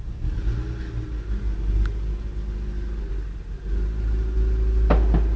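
Low rumble of distant road traffic, growing a little louder about four seconds in. About five seconds in, two short sharp cracks come close together.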